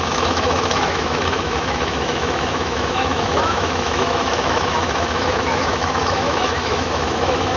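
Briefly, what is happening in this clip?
Jet boat engine idling with a steady low rumble, under background voices.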